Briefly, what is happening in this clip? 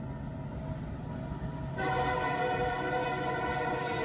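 Norfolk Southern diesel freight locomotive approaching a grade crossing, its engine rumble growing louder. Its air horn sounds a long blast, a short blast and a final long blast.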